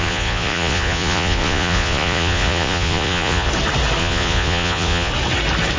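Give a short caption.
Water running from a tap in a steady heavy stream into a large steam kettle, splashing onto the vegetables and chicken, over a low rumble.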